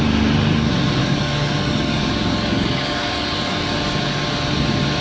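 Heavy machinery's diesel engine running steadily, with a low hum that wavers in pitch for the first few seconds.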